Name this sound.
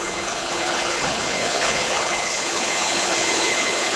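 machine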